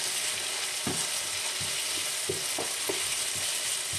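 Sliced red onions and chopped tomatoes sizzling in a frying pan with a steady hiss, while a wooden spoon stirs them, knocking and scraping against the pan several times at irregular intervals.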